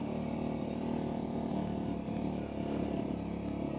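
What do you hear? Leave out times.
ATV engine running continuously while riding, its pitch rising and falling with the throttle several times.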